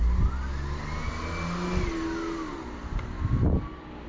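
A car passing on the street, with low engine tones and a whine that rises in pitch, holds and then falls away. A brief low thump comes near the end.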